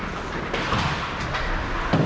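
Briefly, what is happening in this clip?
Ice hockey play close to the goal: skates scraping and carving the ice under a steady rink din, broken by several sharp knocks and bangs from sticks, puck and players hitting the boards.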